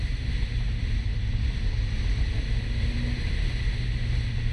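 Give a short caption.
Porsche 968's 3.0-litre four-cylinder engine under way, heard with heavy tyre and wind noise as a steady low drone, the engine pitch rising briefly a few times as it accelerates.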